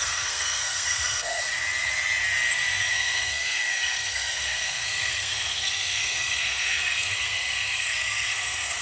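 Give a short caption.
Electric hydraulic pump of a Huina 580 RC excavator running with a steady high whine over a hiss.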